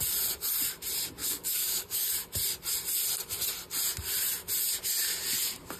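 Hands rubbing back and forth over a paper tag to press a freshly glued image down flat. It comes as a quick, even run of dry rubbing strokes, about two to three a second.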